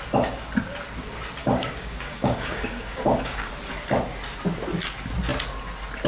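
Close-up eating sounds from rice and fried mustard greens eaten by hand: soft, wet smacks coming at an even pace, a little more than once a second, with faint clicks between them.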